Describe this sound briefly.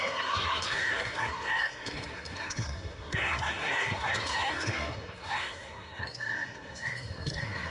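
Basketball game sounds in a large gym: a ball bouncing on the hardwood court, sneakers squeaking, and players' voices calling out on court.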